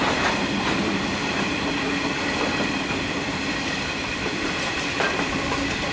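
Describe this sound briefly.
Grain train passing: a diesel locomotive running and wagons rolling on the rails.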